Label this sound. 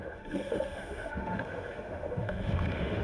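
scuba bubbles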